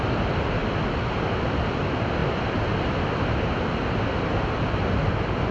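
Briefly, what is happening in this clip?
Rjukanfossen, a large waterfall running at full flow, makes a loud, steady, deep rush of falling water that does not let up.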